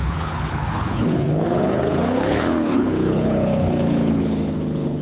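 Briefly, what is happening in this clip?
Sports car engine accelerating hard.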